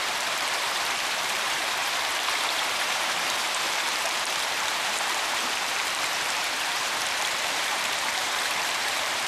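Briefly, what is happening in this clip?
Fast-flowing, muddy creek rushing over riffles: a steady, even rush of water.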